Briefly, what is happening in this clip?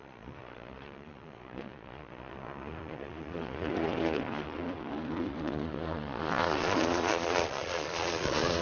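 Lockheed Martin F-35A Lightning II jet fighter in afterburner, its single F135 turbofan making a loud, rushing jet noise.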